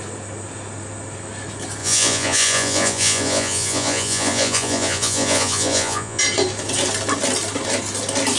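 Steel spoon stirring sugar and water in a stainless steel pot, scraping and clinking against the metal to dissolve the sugar for syrup. It starts about two seconds in, with one sharper knock of the spoon on the pot a little past the middle.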